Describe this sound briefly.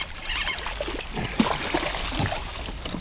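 Irregular light knocks and water sounds around a fishing kayak, over a low steady rumble.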